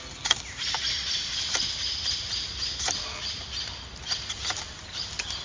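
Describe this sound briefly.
Bamboo being split and flattened by hand, giving irregular sharp knocks at an uneven pace.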